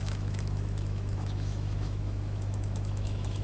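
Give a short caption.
Plastic K'Nex gear train and ratchet pawls of a motor-driven crank CVT clicking and whirring over a steady low hum, with the drive working against the load of the wheels.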